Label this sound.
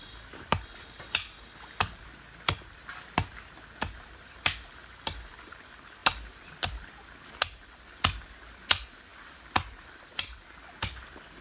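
hoe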